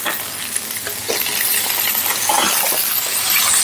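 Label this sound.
frying pan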